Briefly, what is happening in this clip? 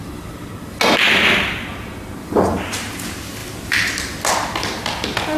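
Snooker balls.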